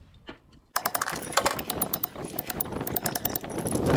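Rapid, irregular clicking and scraping of a small metal pointing tool worked against the lime mortar joints of a brick chimney, starting about a second in.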